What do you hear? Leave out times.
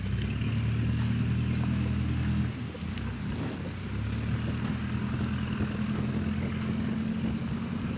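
An engine running steadily with a low, even hum.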